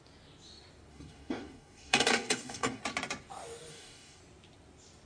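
A quick run of clatters and knocks, kitchenware against a pan, as grilled chicken pieces go into a creamy sauce. A single click comes first, the main clatter about one and a half seconds in, and a short falling squeak near the middle.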